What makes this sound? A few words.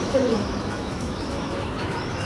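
voices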